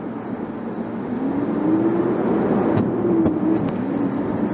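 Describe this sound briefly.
Engine and road noise heard from inside a vehicle pulling away and accelerating.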